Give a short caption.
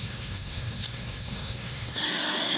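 Steady high-pitched insect drone over a low rumble.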